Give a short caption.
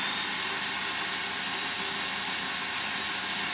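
Electric food processor running as it blends a batch of hummus, its motor whining steadily.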